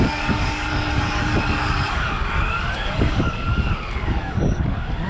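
Electric fishing reel's motor whining as it winds line up from deep water. The whine holds steady at first, then about one and a half seconds in its pitch sags and wavers up and down, over a low rumble of boat and wind.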